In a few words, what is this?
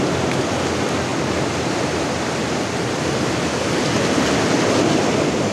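ocean surf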